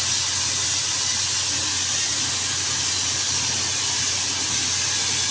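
Air-fed paint spray gun with a gravity-feed cup hissing steadily as it sprays paint, with a steady low hum underneath.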